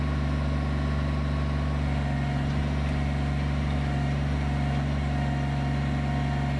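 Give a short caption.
Kubota BX23S compact tractor's three-cylinder diesel engine running steadily while the backhoe digs.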